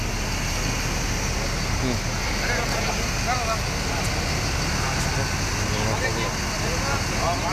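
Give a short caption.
Steady low rumble of idling diesel bus engines, with scattered voices of people talking in the background.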